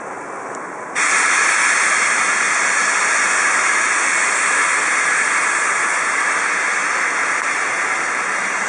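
Steady hiss of city traffic, cars and a tram moving on snow-covered streets. The hiss jumps suddenly louder about a second in and then holds steady.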